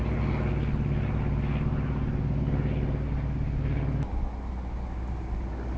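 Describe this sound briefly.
Vehicle engines running at idle.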